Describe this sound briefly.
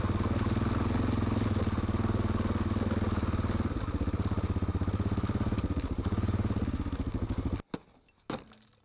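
Honda Dominator NX650's single-cylinder four-stroke engine running as the bike is ridden, its note rising and falling with the throttle.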